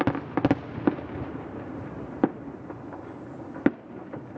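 Distant fireworks bursting: a quick cluster of sharp bangs in the first second, then single bangs about two and a half and four seconds in.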